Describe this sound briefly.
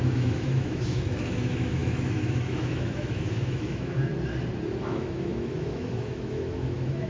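A steady low rumble, like a running motor, under faint higher background sounds.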